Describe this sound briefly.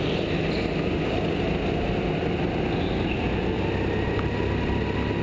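Go-kart engine heard from the driver's seat, running continuously with its pitch rising and falling over and over as the kart accelerates along the straights and lifts for the corners.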